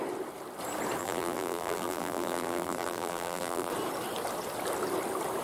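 Paint River flowing: a steady rush of moving water that settles in about a second in.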